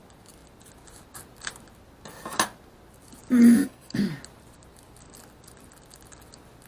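Light clicks and clinks of small metal hand tools, tweezers and scissors, being picked up and handled on a workbench, with a louder handling noise and a short low voice sound about three and a half seconds in.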